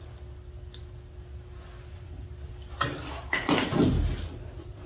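A short clatter of knocks and clicks from tools and pipe parts being handled, about two and a half seconds in, ending with a dull thud; otherwise faint room tone.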